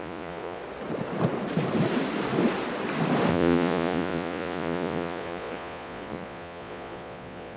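Surf: a wave washes in as a rushing noise that swells to a peak about three and a half seconds in, then slowly fades.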